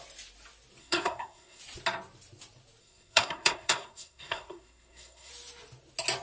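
Scattered metallic clinks and knocks of a wrench, bolt and nut as the electric motor's mounting bracket is bolted on from underneath. There are single clinks about a second and two seconds in, a quick run of them in the middle, a quiet spell, then more clinks near the end.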